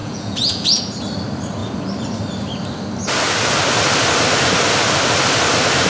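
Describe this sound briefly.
Forest ambience.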